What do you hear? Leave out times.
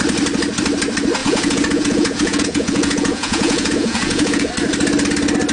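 A front-wheel-drive Nissan's four-cylinder engine revving hard in a burnout, its front tyre spinning on wet concrete.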